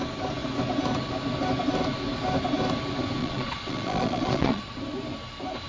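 Ultimaker 2+ 3D printer running a print: its stepper motors whir in quick runs of short tones that keep changing pitch as the print head moves. A single sharp click stands out a little over two-thirds of the way through.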